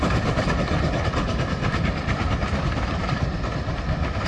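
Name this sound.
steam train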